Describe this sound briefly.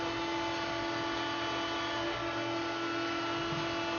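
Ice hockey goal horn sounding in long, steady blasts for a goal.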